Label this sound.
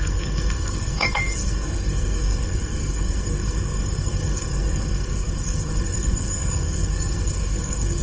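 glass clink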